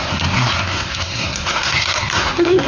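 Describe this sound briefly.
A faint low voice murmuring.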